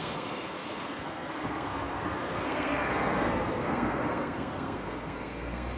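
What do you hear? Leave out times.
Motor vehicle noise.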